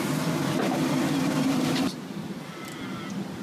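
Steady low hum of ship's machinery with a single knock about a second in. The hum cuts off abruptly about halfway through, leaving a much quieter background.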